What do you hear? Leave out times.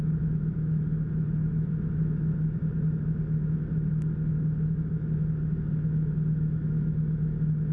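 A Rotax 912 flat-four engine and propeller on a Sirius TL-3000 light sport aircraft, droning steadily in cruise flight, heard inside the cockpit. It is a constant low hum that holds one pitch, with no changes in power.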